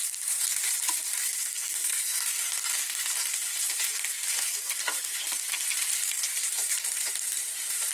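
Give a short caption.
Chicken pieces shallow-frying in hot oil in a pan: a steady sizzle with scattered small crackles and pops as the pieces, browned on one side, are turned to brown the other.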